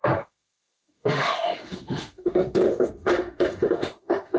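Plastic air filter box scraping, creaking and knocking against the engine bay as it is shoved and wiggled into place. One short knock comes first, then about a second in a rapid, irregular run of clatter and creaks.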